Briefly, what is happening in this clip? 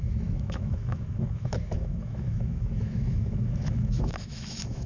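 Bicycle riding along a wet country road: low, steady wind buffeting on the bike-mounted camera's microphone with tyre noise on the wet tarmac.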